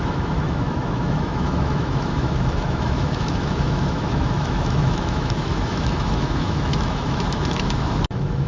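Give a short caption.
Steady rumble of road and engine noise from a car driving on a highway.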